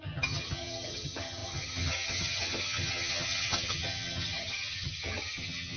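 Raw mutton pieces going into hot oil in a stainless steel pressure cooker: a sudden sizzle starts about half a second in, then holds steady as the meat fries and is stirred with a spoon.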